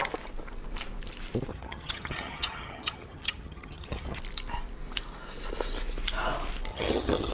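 Chopsticks clicking and scraping against a plate as they stir sticky, saucy instant noodles, then a long slurp of a mouthful of noodles near the end, with eating and chewing sounds.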